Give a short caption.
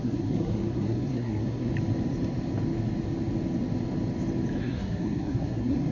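Steady cabin roar of an Airbus A330-200 in flight, heard from a window seat over the wing: engine and airflow noise, with a faint steady hum running through it.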